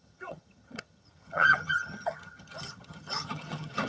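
A dog giving a handful of short, high-pitched yelps and whines, the loudest pair a little before two seconds in.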